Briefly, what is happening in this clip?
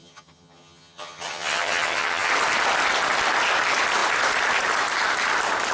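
Audience applauding.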